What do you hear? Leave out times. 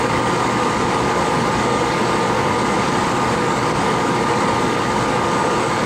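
A small electric fan running: a steady whir with a thin, steady whine over it.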